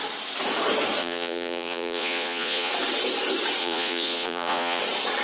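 Water poured from a basin over a cat during a bath, running and splashing steadily from about half a second in.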